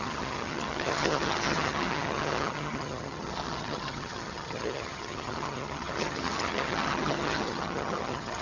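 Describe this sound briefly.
Choppy sea waves washing and splashing against a rocky pier edge, with wind rumbling on the microphone.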